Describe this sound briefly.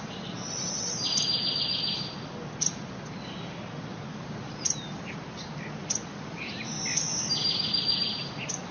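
Birds chirping.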